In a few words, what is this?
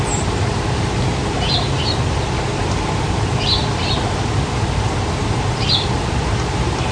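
songbird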